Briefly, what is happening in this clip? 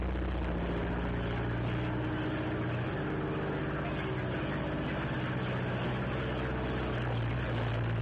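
Loud machinery running steadily, an engine-like hum whose pitch shifts several times, over a dense noisy din.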